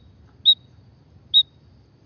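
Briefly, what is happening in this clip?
White-headed munia calling and singing.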